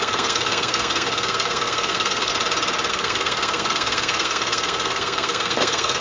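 8mm film projector running, its film-advance mechanism making a steady mechanical clatter with a faint steady whine. A single soft knock about five seconds in.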